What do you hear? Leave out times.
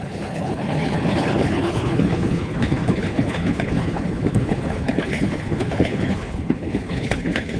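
Steam-hauled passenger train rolling past, a steady rumble and clatter of wheels on rail.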